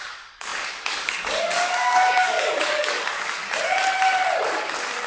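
Audience applauding at the end of a clarinet performance, the clapping starting abruptly and filling out within a second. Two long cheering calls ring out over it, the first about a second in and the second about three and a half seconds in.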